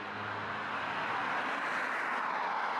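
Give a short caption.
Road traffic passing.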